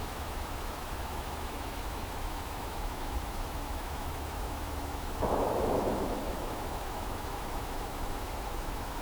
Scherbel Rd, Black Earth, WI, USA - Overlooking a Meadow
Captured along nature trail overlooking a meadow. Gunshot at 2:26. Recorded with a Tascam DR-40 Lenear PCM Recorder.
5 January 2019